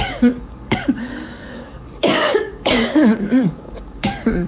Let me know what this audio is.
I exhaled into coffee cup while feeling very spooky